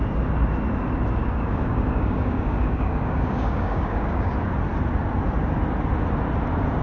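Steady outdoor city ambience: a low, even rumble of distant traffic. A faint high tone slowly falls early on, and a brief high hiss comes about three and a half seconds in.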